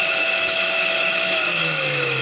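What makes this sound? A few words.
angle grinder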